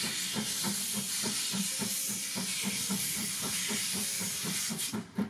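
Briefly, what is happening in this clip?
JNR Class C11 2-6-4T tank locomotive No. C11 325 hissing steadily and loudly as steam vents around its wheels while it pulls out of the station.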